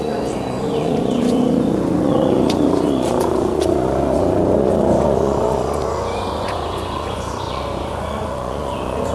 Eremitage, Bayreuth, Deutschland - neues Schloss
Eremitage, neues Schloss - olympus ls-5